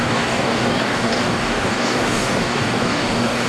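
Electric room fans running: a steady hiss with a low hum underneath.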